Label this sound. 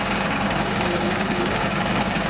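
truck engine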